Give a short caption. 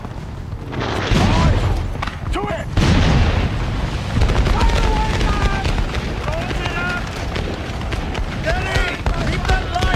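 Battle gunfire from massed Civil War rifle-muskets.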